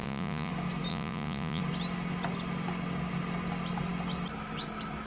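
Newly hatched chicken chicks peeping: short, high peeps about twice a second, over a steady low hum.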